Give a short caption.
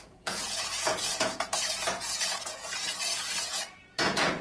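A utensil stirring and scraping diced onions and green and red peppers around a stainless steel pan in hot oil, in irregular strokes, with the vegetables sizzling.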